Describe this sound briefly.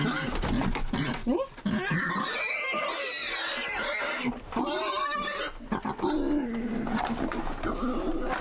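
Black pigs squealing loudly almost without pause, with a few short breaks, as they are grabbed and held by hand in the pen.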